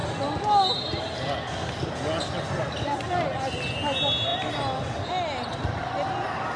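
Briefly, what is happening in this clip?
Volleyball gym ambience: a steady babble of many voices echoing in a large hall.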